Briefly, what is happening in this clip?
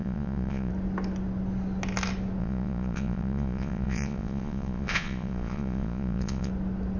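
Small metal clicks, taps and scrapes of tools and hardware being handled on a Creality CR-10 V2/V3 3D printer's X-axis stepper motor and gantry, over a steady low hum.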